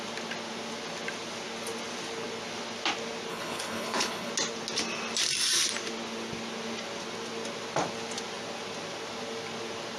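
A few sharp metallic clicks of tools and parts being handled on an engine crankcase, then, about halfway through, a half-second burst from a cordless power driver spinning a bolt out of the case, with one more click a couple of seconds later. A steady low hum runs underneath.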